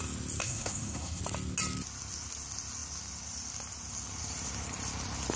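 Scallion oil (green onions in hot fat) sizzling in a small pan while a utensil stirs it, clinking against the pan several times in the first two seconds. The sizzling cuts off suddenly near the end.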